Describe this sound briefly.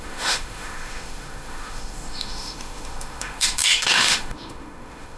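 Small clicks and rattles of bicycle parts being handled as a lever is fitted to a carbon handlebar, with birds chirping in the background.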